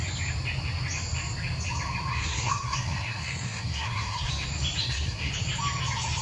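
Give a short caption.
Outdoor woodland ambience.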